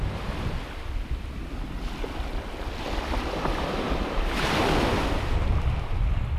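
Small waves washing onto a shingle beach, one swelling into a louder hiss about four and a half seconds in and then fading, with wind buffeting the microphone.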